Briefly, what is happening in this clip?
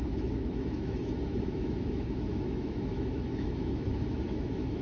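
Steady low rumble of a parked car's idling engine, heard from inside the cabin.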